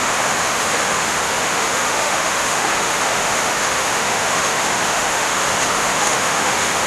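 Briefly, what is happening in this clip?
Heavy rain falling in a steady hiss.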